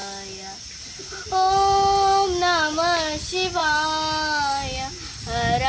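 A girl singing a Carnatic krithi in raga Revathi as a solo voice, holding long notes that waver in ornamented pitch. There is a short break about a second in before she comes back in louder.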